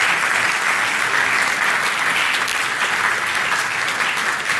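A large audience applauding, the clapping loudest at the start and gradually dying away.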